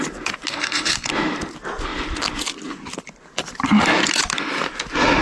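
Dry fallen leaves and twigs crunching and snapping: a string of irregular sharp crackles, busiest around four seconds in.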